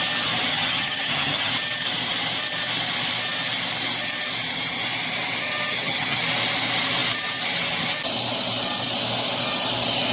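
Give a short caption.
Steady hiss and hum of a running Lumenis UltraPulse fractional CO2 laser and its treatment-room equipment during a resurfacing pass, with faint short beeps repeating at even intervals.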